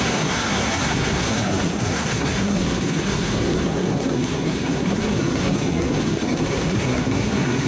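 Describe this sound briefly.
Boeing 747-8F's four GEnx jet engines running at low power: a steady noise with a hum and a high whine.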